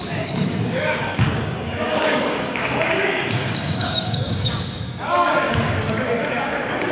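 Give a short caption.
Basketball game in a gymnasium: a basketball bouncing on the hardwood court, brief high sneaker squeaks and players calling out, all echoing around the large hall.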